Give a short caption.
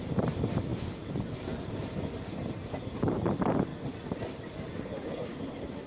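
Passenger coach rolling along the track, heard from its open doorway: a steady rumble with the wheels clattering over rail joints and points, louder in a few stretches.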